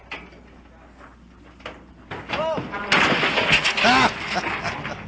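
A few faint clicks, then, from about two seconds in, voices calling out over a rush of outdoor noise that fades near the end.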